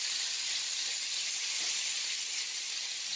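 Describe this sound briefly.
Pieces of ribeye steak sizzling in a frying pan with butter and garlic: a steady hiss, with a few faint clicks as tongs turn the meat.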